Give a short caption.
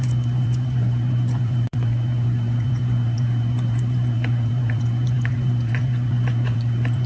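A steady low hum throughout, with faint crisp clicks now and then from a kitten chewing lettuce and carrot.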